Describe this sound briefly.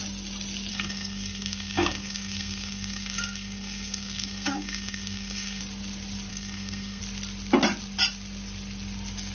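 Batter-coated bread slices sizzling as they shallow-fry in oil in a non-stick pan, with scattered clicks and scrapes of a metal spatula and a low steady hum.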